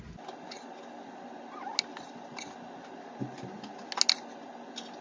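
Wooden spatula knocking and scraping against a pan and a ceramic bowl as stir-fried food is served out: a few sharp clicks, the loudest a quick pair about four seconds in.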